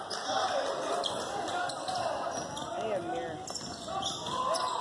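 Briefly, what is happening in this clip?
A basketball being dribbled on a hardwood gym floor, with players' and spectators' voices calling out throughout.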